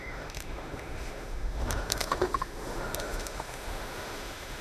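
Metal garlic press squeezing whole garlic cloves over a hot pan, giving a quick run of faint clicks and cracks about two seconds in, over the faint sizzle of diced chicken frying.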